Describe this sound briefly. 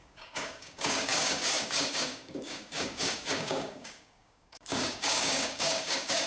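Metal clattering and knocking as a steel front carrier is fitted onto a scooter and a wire basket is set onto it, in irregular bursts of rattles and taps with short pauses between.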